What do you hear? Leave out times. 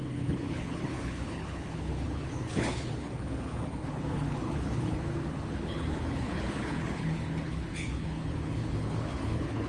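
Steady low rumble of motor traffic with an engine running nearby, its pitch drifting slowly, and a few light clicks on top.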